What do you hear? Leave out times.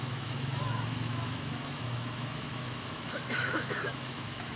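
A steady low hum over broad background noise, with faint, indistinct voices and no clear speech.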